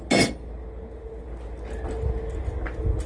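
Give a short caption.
Metal hole saw parts clinking as they are handled while one hole saw is swapped for another.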